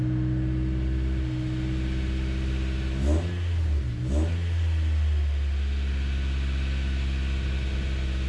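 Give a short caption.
Honda Civic's K20 four-cylinder engine running just after a cold start.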